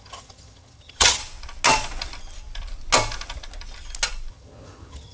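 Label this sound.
bamboo chopping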